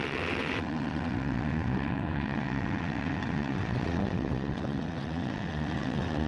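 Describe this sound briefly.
Yanmar AW70 rice combine harvester running under load as its header cuts and gathers flattened rice, a steady loud engine-and-machinery drone.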